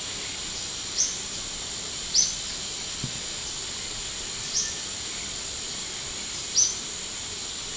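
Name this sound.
bird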